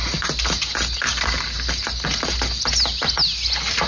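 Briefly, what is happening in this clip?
Close-miked paper handling: stiff sticker-book pages in a ring binder being turned and shuffled, with many small crinkles, rustles and taps, a few of them sharper.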